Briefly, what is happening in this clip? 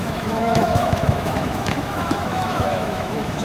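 Football players on an artificial-turf pitch.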